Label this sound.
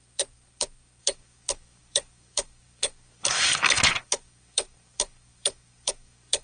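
clock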